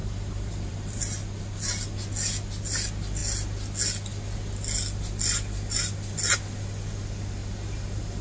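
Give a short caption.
Scissors snipping through a thick bunch of long hair.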